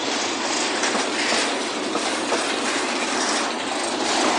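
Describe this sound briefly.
Freight train cars (hoppers and boxcars) rolling steadily past. The wheels clatter over the rail joints as a continuous rumble broken by frequent clicks and knocks.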